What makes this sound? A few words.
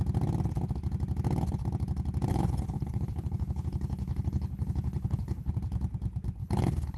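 ATV engine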